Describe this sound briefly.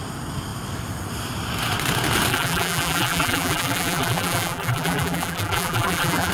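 Dominator Small Golden Flower ground fountain firework burning: a steady rushing hiss of spraying sparks.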